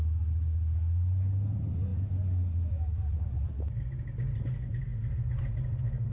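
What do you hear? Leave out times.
A car engine running close by.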